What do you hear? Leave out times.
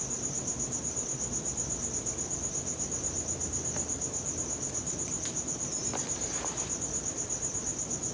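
Crickets chirping faintly in a fast, even pulse of high trills.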